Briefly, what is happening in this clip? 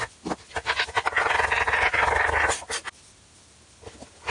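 Kitchen knife chopping a crumbly bubble bar on a wooden cutting board: single cuts knocking on the board.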